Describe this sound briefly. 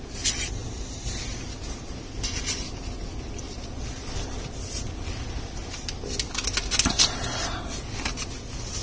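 Magic: The Gathering cards and a clear plastic sleeve being handled and set down on a table: scattered soft taps and rustles.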